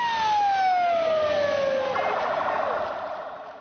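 Ambulance siren: one long wail falling in pitch over about two seconds, then a fast warble that fades out near the end.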